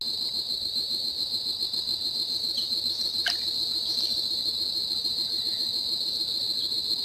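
Steady, high-pitched insect chorus with an unbroken shrill drone. The audio drops out for a split second just after the start.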